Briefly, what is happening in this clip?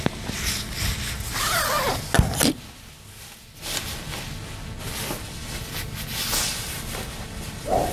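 Scattered shuffling and handling noises as a golfer resets over the ball on an indoor hitting mat.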